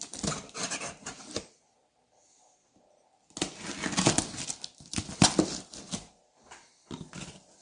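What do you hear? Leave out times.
A kitchen knife slitting the packing tape on a cardboard box, with scraping and tearing in three bursts.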